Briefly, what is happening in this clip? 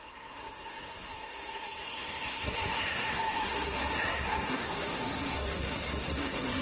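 Siemens Velaro RUS "Sapsan" high-speed electric train approaching and passing at speed.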